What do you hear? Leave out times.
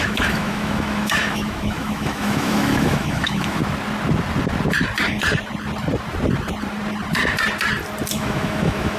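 Wooden mallet striking a chisel to chop wood out of the hollow of a turned wooden vessel.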